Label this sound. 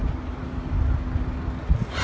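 train air release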